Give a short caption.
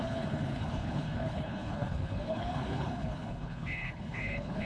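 JCB backhoe loader's diesel engine running steadily as it works, its pitch rising and falling slowly.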